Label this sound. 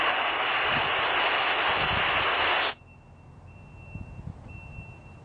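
radio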